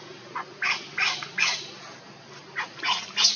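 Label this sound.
monkey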